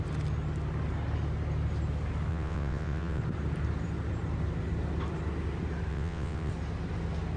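An engine running with a steady low drone. There is a short knock about three and a half seconds in.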